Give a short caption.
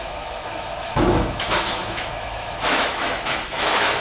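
Several short, irregular knocks and thumps over a steady hiss.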